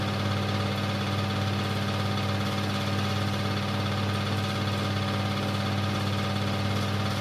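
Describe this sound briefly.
Super 8 film projector running with a steady motor hum and whir.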